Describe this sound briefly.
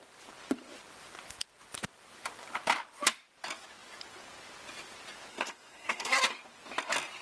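Hard plastic Schleich toys being handled: irregular clicks, knocks and short scrapes as the toy horse trailer is worked at and a toy horse figure is taken out.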